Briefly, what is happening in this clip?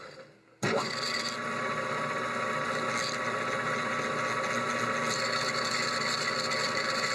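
A lathe spinning a pair of 3D-printed plastic bevel gears, the small gear riding on a bare drill bit, makes a steady whirring, rattling mesh noise.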